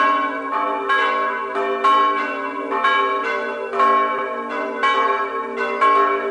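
Church bells ringing a peal, strike following strike about every half second, with the strongest strokes about once a second and each note ringing on into the next.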